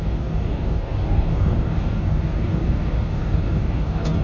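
Kenworth T680 semi truck's diesel engine pulling in a low gear, a steady low rumble heard from inside the cab. A brief click near the end.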